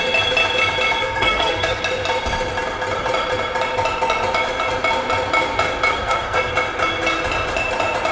Rue Sleidan, Strasbourg, Frankreich - applause for the rescuers, doctors, nurses and others who care for those in need during the corona pandemic